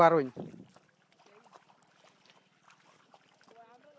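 A man's voice trails off in the first half second. Then come faint, scattered small splashes and ticks of hands pushing rice seedlings into a flooded, muddy paddy. A faint distant voice comes in near the end.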